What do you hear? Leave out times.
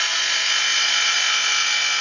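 Ryobi jigsaw cutting a hole out of a steel bandsaw-stand panel, its blade sawing the metal steadily.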